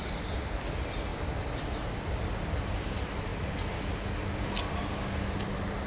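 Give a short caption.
A steady, fast-pulsing high trill of crickets chirring at night.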